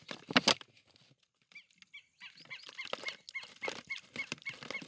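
An animal calling over and over, short calls about three a second from about halfway through, after a loud sudden sound about half a second in.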